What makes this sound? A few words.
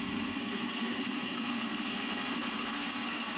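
lathe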